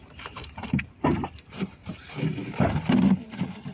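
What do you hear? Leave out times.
Fish and hand line being handled on a boat deck: irregular knocks, taps and clatter, with a few short low grunts between them.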